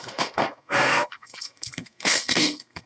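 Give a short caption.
Trading cards in plastic sleeves and hard plastic holders being handled: a string of small taps and clicks.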